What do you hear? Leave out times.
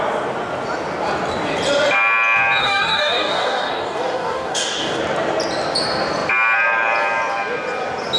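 Basketball game noise in a school gymnasium: a ball bouncing on the hardwood, shoes and players' voices, all echoing in the hall.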